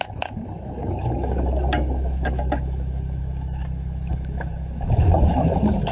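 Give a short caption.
Underwater bubbling and gurgling around a diving welder, a dense rushing noise.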